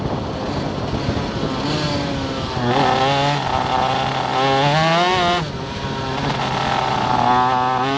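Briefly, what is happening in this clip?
Honda 125cc two-stroke shifter kart engine at racing speed, its pitch climbing repeatedly through the gears and dropping sharply several times on braking and downshifts.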